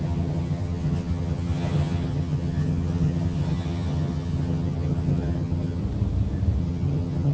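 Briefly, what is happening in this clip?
Steady low rumble of engine and road noise from a vehicle driving, heard from on board, with a constant hum underneath and a few faint brief hisses.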